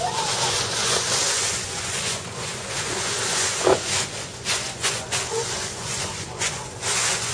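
Dry straw rustling and crackling as it is handled and spread in a nest, a continuous hiss with quicker crackles from about halfway through. A few faint short bird calls are heard over it.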